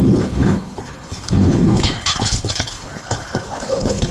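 Fried chicken pieces tumbling from one stainless steel bowl into another, the bowls knocking and clinking against each other and the pieces. There are two loud low rumbles near the start and about one and a half seconds in, then a run of light knocks and clicks.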